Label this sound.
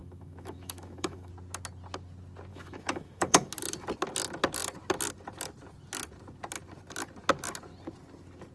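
hand tools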